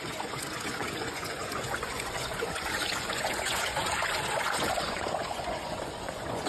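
Water trickling and burbling steadily, with many small irregular bubbling notes.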